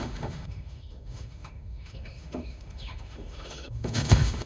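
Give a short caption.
Racing pigeons being handled, with wing flaps and feather rustling.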